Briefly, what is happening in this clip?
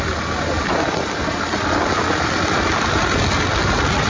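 Motorcycle riding at speed: wind rushing over the microphone over the engine's running rumble.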